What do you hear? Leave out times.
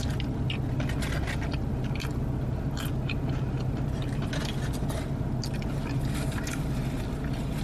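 Close-miked chewing of a crispy chicken sandwich topped with corn chips, with many small crunches and mouth clicks. A steady low hum runs underneath.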